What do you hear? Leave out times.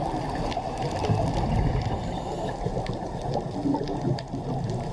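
Muffled underwater rushing and gurgling, picked up by a camera in its waterproof housing. The noise is dense and low, with uneven surges through the whole stretch.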